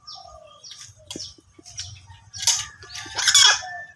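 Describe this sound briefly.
A rooster crowing.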